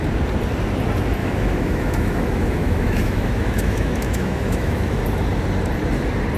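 Steady city street ambience: a constant hum of passing road traffic, with a few faint ticks.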